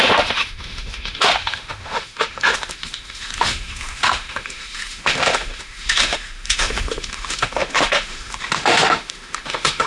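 Irregular crunching and cracking, a dozen or so sharp cracks at uneven intervals, as of something dry being crushed or snapped.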